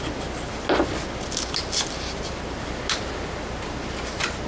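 Small handling noises of a plastic embossing-powder pot and paper on a craft mat: one soft knock about a second in, then a few light clicks and ticks, over near silence.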